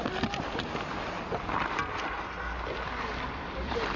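Ice hockey skates carving and scraping across the ice, heard close up on a body-worn action camera, with several sharp clacks of stick and puck in the first second and another about two seconds in.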